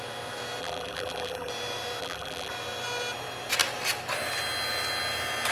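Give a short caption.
Canon SELPHY CP-1500 dye-sublimation photo printer running mid-print: a steady motor whir with thin whining tones.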